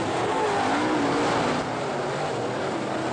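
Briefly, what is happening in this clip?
A pack of dirt late model race cars' V8 engines running at racing speed around a dirt oval, their engine notes rising and falling as the cars accelerate and lift for the turns.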